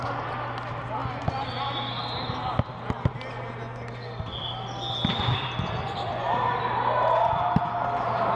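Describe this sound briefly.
Indoor volleyball rally: players' voices and calls, the ball being hit, and short high squeaks of shoes on the court, over a steady low hum.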